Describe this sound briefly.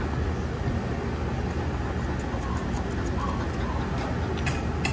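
Grooming shears snipping repeatedly through a dog's head and beard hair, small quick ticks in runs, over a steady background hum.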